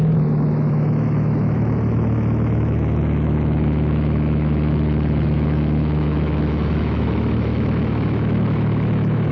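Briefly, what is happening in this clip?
A light high-wing plane's engine and propeller running steadily, heard inside the cabin: several steady low tones under a wide hiss.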